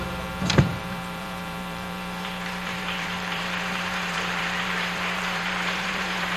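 A last short chord hit from the band about a second in, then a steady electrical mains hum with many overtones and a faint noisy hiss.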